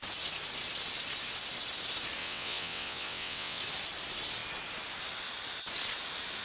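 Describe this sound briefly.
CNC plasma cutting torch cutting 16-gauge steel plate.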